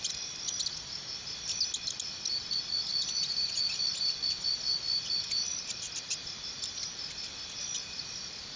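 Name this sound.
cricket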